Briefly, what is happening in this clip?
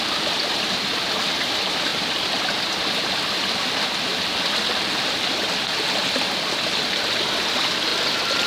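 Muddy rainwater runoff rushing down a dirt slope: a steady rush of flowing water that does not change.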